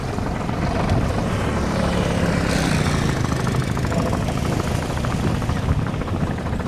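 The engine of the vehicle used to push the fishing boat into the sea, running steadily with a fast, even chugging beat.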